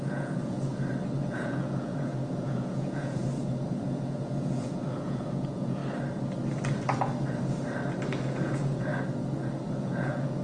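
Low, steady droning ambience of a horror film's soundtrack, with faint short sounds repeating through it and a few sharp clicks a little past halfway.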